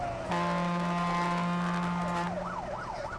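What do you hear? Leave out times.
Fire truck siren sounding: three slow rising-and-falling wails.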